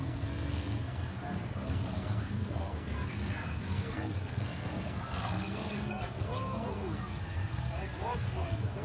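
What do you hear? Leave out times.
Engines of several small four-cylinder and V6 demolition derby cars running and revving in a steady drone. A crowd is shouting and cheering close by. A few sharp bangs, from cars ramming each other, cut through.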